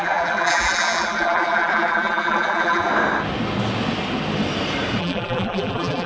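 Steady, loud din of an indoor RC model show hall, with no speech standing out. It changes abruptly about three and a half seconds in.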